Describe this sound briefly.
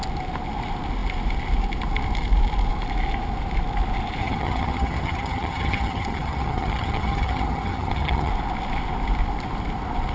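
Steady rushing of tyres rolling on a gravel trail, mixed with wind buffeting the camera microphone while riding.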